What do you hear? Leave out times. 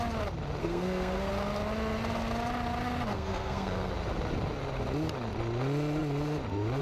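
The Ecotec four-cylinder engine of a dirt-track midget race car at racing speed, heard on board. Its pitch climbs along each straight and drops sharply as the driver lifts for each turn, in a lap-after-lap cycle.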